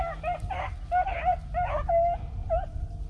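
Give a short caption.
Pack of beagles baying on a rabbit's track.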